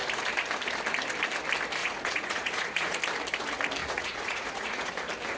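A roomful of people clapping and applauding, many quick claps blended into one steady wash of sound.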